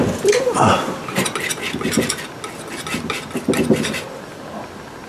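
Steel palette knife clicking and scraping against the palette as oil paint is picked up and worked: a run of quick, light metallic clicks that stops a little past the middle.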